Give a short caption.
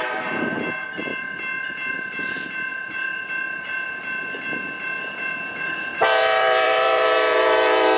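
Norfolk Southern SD70ACe diesel locomotive approaching and sounding its air horn in three long blasts, with a bell ringing steadily underneath.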